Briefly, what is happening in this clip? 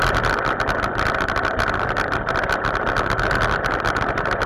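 Vintage tractor engine running steadily as the tractor drives along, heard close up from the driver's seat.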